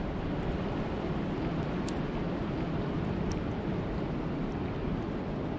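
Steady wind and rain: an even, deep rush with a couple of faint ticks.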